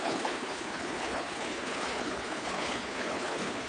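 Water rushing and churning steadily as a windmill-driven Archimedes screw turns fast in its brick channel, lifting water out of the polder.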